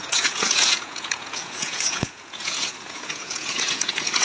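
Rustling and crackling of forest-floor leaves and plants brushed close to the microphone, with scattered small clicks and one sharp click about two seconds in; the rustling grows louder near the end.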